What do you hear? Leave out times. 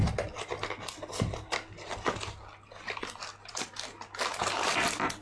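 A few dull knocks as stand parts are handled.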